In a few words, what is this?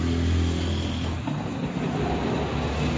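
vehicle engine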